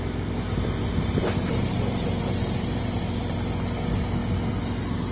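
A newly fitted CAJ4461Y hermetic refrigeration compressor running steadily with an even hum, just after being vacuumed and charged with refrigerant.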